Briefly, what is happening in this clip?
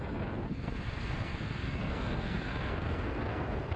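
Husqvarna Norden 901's parallel-twin engine running steadily under way on a dirt track, with wind buffeting the microphone.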